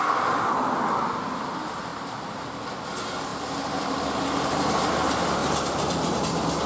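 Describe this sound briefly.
Highway traffic: buses and trucks passing one after another, engine and tyre noise swelling and fading in several waves.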